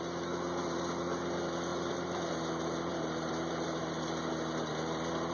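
International Harvester 656 tractor engine running steadily under load, driving a New Holland 315 square baler as it picks up hay.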